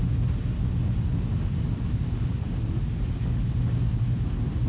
Fayette County, TX, USA - Dawn Ranch
Recorded with a pair of DPA4060s and a Marantz PMD661.
20 December 2015